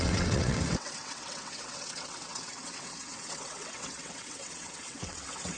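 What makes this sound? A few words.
spring water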